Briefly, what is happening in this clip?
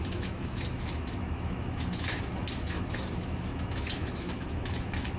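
Foil trading-card pack wrapper crinkling as it is torn open and the cards are slid out: a scatter of small crackles and ticks over a low steady hum.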